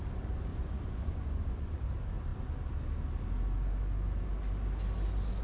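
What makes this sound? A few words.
traffic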